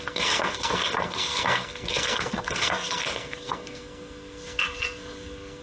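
A spoon stirring and scraping in a bowl of chopped mutton offal and spices, with rapid clinks and scrapes that stop about three and a half seconds in, then one ringing clink a second later.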